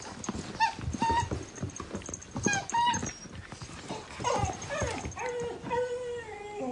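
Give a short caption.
A dog whining and yipping in play: a run of short, high whines.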